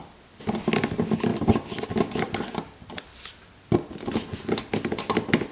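Hand screwdriver turning the mounting screws of an electrical receptacle into its box: a run of small clicks and scrapes, a short pause a little past the middle, then more clicking.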